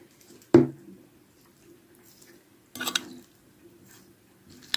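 Kitchen handling sounds while seasoning a salad in a glass bowl: a sharp knock about half a second in, a short burst of noise about two and a half seconds in, and a click near the end.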